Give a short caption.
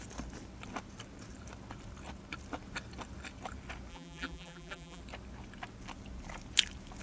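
Close-miked biting and chewing of a pepperoni-and-pineapple pizza slice: soft, wet mouth clicks and crunches of the crust.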